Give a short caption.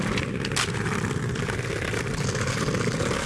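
Skateboard wheels rolling over brick pavers make a steady rumble.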